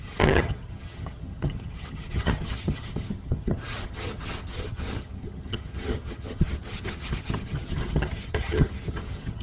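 A damp cloth scrubbing the textured surface of a leathered-finish granite sample, faint, in many short back-and-forth strokes, with one stronger stroke about half a second in.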